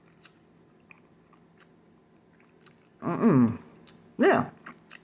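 Soft, scattered mouth clicks of a person chewing a mouthful of shrimp noodles. About three seconds in, two short murmured sounds of her voice without words stand out above the chewing.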